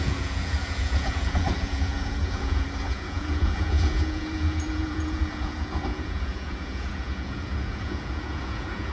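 Diesel locomotive D744 027 running light at low speed and drawing away: a low engine rumble with a steady hum that steps up slightly about two and a half seconds in, then fades as it recedes, with a few faint clicks from the wheels on the track.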